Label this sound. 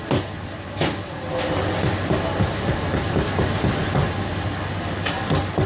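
knocking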